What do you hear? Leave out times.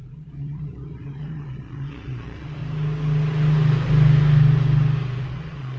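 A motor vehicle passing by.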